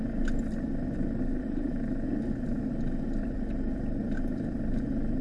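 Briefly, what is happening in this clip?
Mitsubishi Delica's 2.8-litre turbo-diesel engine running, heard from inside the cab while driving a rough track.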